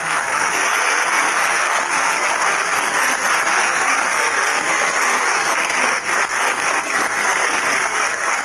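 Audience applause: dense, steady clapping from many hands that starts suddenly.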